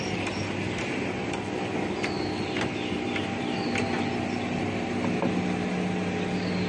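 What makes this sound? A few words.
engine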